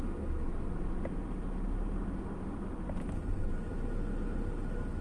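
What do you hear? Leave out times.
A car engine idling steadily, heard from inside the cabin, with a faint steady hum over the low running sound.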